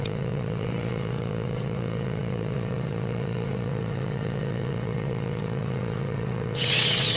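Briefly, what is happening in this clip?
A steady engine drone runs throughout, with a few light clicks of gear being handled.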